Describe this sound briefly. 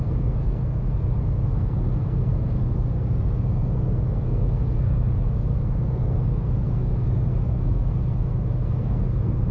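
Steady drone of a semi-truck cruising at highway speed, heard inside the cab: engine hum and tyre and road noise. A strong low hum, even and unchanging throughout.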